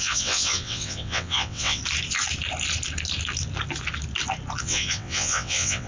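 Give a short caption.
Close-miked mouth sounds of someone eating braised pork leg.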